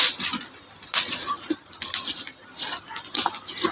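Hands squeezing and kneading thick glossy slime, giving a run of sharp sticky pops and clicks, the loudest about a third of half a second in and others roughly every second.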